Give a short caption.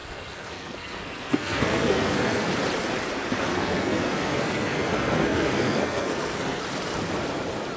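Surf washing up a sandy beach.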